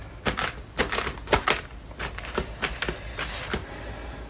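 Paint sponge dabbing through a stencil onto a card: a run of soft, irregular taps, several a second, that stops near the end.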